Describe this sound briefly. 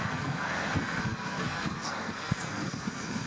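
McCormick MC135 tractor's diesel engine running steadily under load as it pulls a cultivator through a field.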